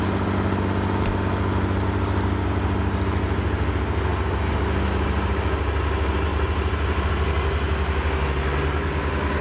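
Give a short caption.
Volvo BM tractor diesel engines running steadily under load, pulling tillage implements.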